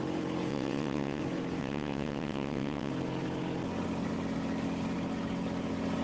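A boat's engine running steadily, heard on board over a steady hiss; its note shifts slightly about three and a half seconds in.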